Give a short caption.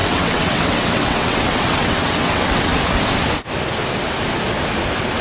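Steady rush of a river's rapids and small waterfalls pouring over rock ledges, a constant even roar.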